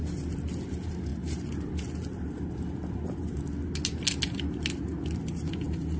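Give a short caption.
Scattered small clicks and rustles of gloved hands handling a Glock 19X polymer frame and its small metal trigger-group parts, over a steady low hum.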